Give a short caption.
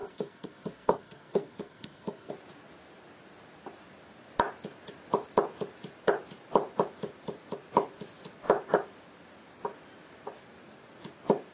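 Knife chopping vegetables on a cutting board: sharp knocks in irregular runs of quick strokes, with short pauses between the runs.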